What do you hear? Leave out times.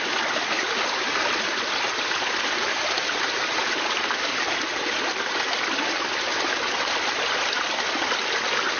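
Fast-flowing forest stream, water running and trickling steadily.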